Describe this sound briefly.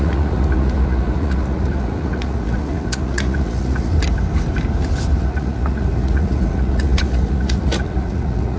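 Steady low rumble of engine and tyres heard from inside a moving car.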